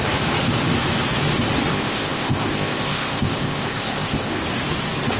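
Serbian chef's knife slicing through raw buffalo meat on a cutting board, with a soft stroke about once a second. Under it runs a steady hiss with the crackle of a campfire.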